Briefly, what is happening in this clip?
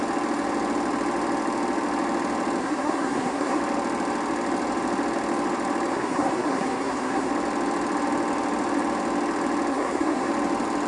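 Steady whirr and clatter of an 8mm film projector running the reel.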